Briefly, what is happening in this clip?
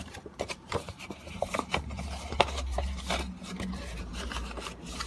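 A square of printed paper being folded and creased by hand: irregular crackling and rustling as the sheet bends and its folds are pressed.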